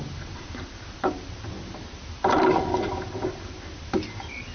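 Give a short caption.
Scattered, irregular small clicks and taps of a hex driver and fingers working a wheel collet inside a plastic wheel spat on an RC plane's landing gear.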